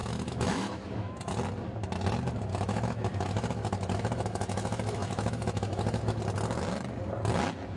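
Supercharged V8 drag car held in a smoky burnout, engine revving hard with its rear tyres spinning. A fast crackling pulse runs through the engine note, with brief louder surges about half a second in and again near the end.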